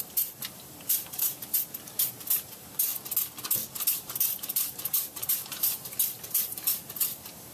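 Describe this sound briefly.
Hand-held trigger spray bottle squirting diluted acrylic stain onto plaster rock castings.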